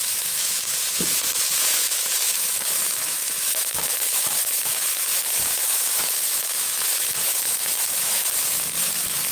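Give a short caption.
Minced garlic, red chilli and scallion whites sizzling and crackling in hot oil in a wok.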